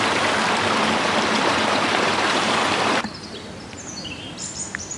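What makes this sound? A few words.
water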